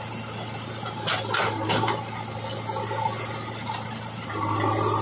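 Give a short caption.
JCB 3DX backhoe loader's diesel engine running under load as its backhoe digs rocky soil, the engine note swelling several times as the arm works.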